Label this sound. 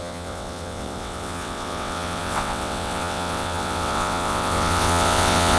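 campervan engine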